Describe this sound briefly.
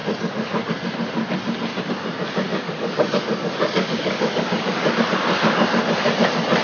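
Great Eastern Railway Class Y14 0-6-0 steam locomotive under steam.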